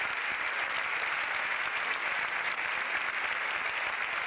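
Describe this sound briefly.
Theatre audience applauding, a dense, steady clapping that keeps up without a break.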